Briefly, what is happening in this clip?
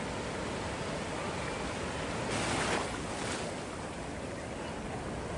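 Ocean surf washing onto a beach.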